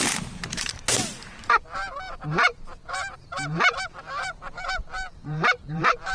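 A shotgun shot at the start and another about a second in, then rapid, repeated Canada goose honks, two or three a second, some swinging up from a low note into the high honk.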